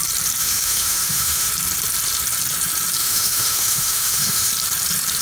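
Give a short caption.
Bathroom sink faucet running steadily, a stream of water splashing into the basin.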